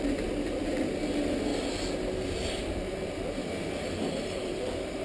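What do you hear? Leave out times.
Milking parlour machinery running steadily: the vacuum pump and milking units make a continuous low hum and rush. A few short hisses come through as teat cups are put on.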